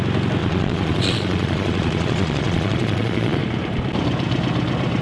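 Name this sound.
light aircraft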